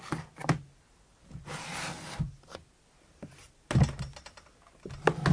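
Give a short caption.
Hands working with craft materials.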